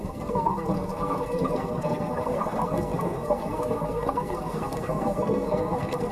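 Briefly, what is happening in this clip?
Scuba divers' exhaled bubbles rushing and gurgling, muffled as heard underwater.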